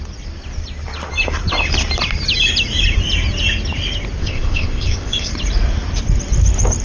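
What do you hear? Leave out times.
Small birds chirping in short repeated calls.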